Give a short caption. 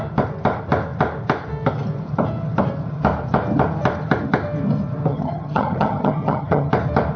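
Kitchen knife chopping raw fish on a wooden cutting board, mincing it fine for namerou.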